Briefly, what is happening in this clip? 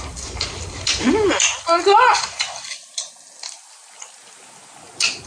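Close-miked chewing of a mouthful of grinder salad sandwich: wet chewing with many sharp mouth clicks and smacks, broken by a few short hummed 'mmm' sounds that rise and fall in pitch.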